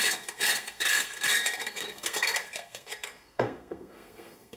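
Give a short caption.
Stainless steel moka pot being handled and taken apart: scattered metal clinks and knocks.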